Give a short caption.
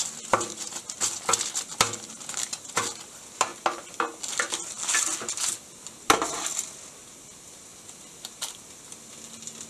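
Cubed potatoes being tipped into a parchment-lined foil baking pan and spread over chicken by hand: irregular clicks, scrapes and crinkling of paper and foil.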